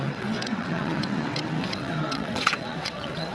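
Camera shutters clicking over and over, about nine sharp clicks with the loudest about two and a half seconds in, over people's voices talking.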